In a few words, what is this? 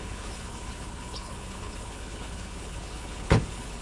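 car door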